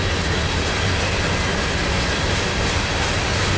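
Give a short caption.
Covered grain hopper cars of a long freight train rolling past, a steady rumble of steel wheels on the rails.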